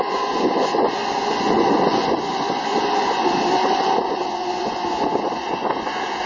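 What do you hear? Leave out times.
Truck towing a water spray tanker, its engine running while water sprays from the rear spray bars: a steady rushing noise with a faint hum that shifts slightly in pitch.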